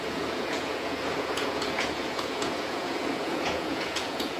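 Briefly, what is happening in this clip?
H0 scale model train coaches rolling along the track: a faint, steady running noise with irregular light clicks from the wheels passing over rail joints.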